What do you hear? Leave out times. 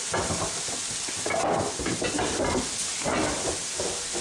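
Food sizzling in a pan on a gas stove, a steady hiss, with irregular clatter and scraping of kitchen utensils and items being handled.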